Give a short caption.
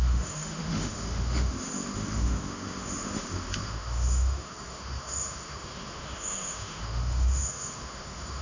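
Hummingbirds around a feeder.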